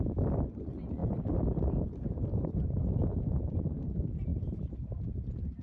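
People's voices close by, over a quick run of sharp clattering steps.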